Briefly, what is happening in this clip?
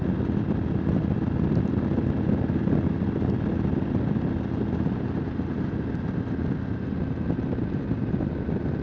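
Yamaha Road Star V-twin cruiser motorcycle running steadily while cruising along a road, its engine note holding an even pitch throughout.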